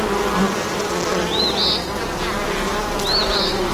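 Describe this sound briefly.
Honey bees buzzing close to the hive entrance: many overlapping wing buzzes that rise and fall in pitch as bees fly past.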